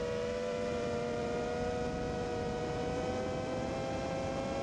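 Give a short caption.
Brushless motors and propellers of a 5-inch FPV freestyle quadcopter whining at a steady high pitch.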